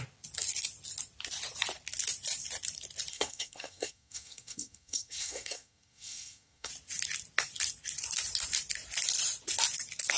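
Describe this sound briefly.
Paper tubes and tape-wrapped cardboard being handled.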